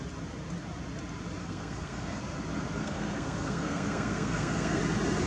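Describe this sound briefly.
A motor vehicle passing by.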